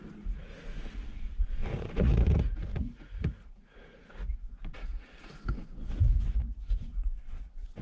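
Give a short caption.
Scraping, rustling and several sharp knocks as a panel is pushed and wrestled against an overhead opening in a boat's cabin ceiling.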